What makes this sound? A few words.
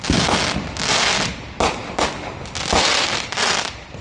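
fireworks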